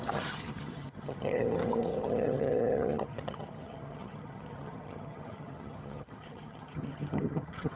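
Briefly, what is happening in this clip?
Siberian husky howling in long, drawn-out calls with a slightly wavering pitch.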